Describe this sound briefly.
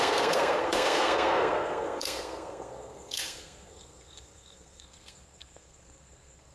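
Pyrotechnic IED-simulator charges detonating, each a sharp bang that trails off in a long echo through the woods.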